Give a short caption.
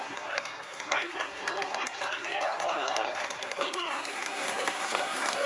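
Football crowd celebrating a goal: many fans cheering and yelling at once.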